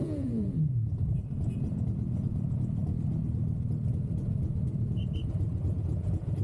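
Harley-Davidson V-twin motorcycle engine coming off the throttle, its revs falling in about the first second. It then runs low and steady as the bike rolls slowly along. The sound cuts off abruptly just before the end.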